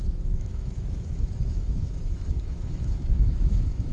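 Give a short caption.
Steady low rumble of a Yamaha NMAX scooter cruising on an asphalt road, its engine and tyres mixed with wind buffeting the camera microphone.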